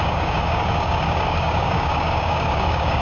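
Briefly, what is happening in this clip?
Emergency vehicles' engines idling, a steady, unbroken sound with no breaks.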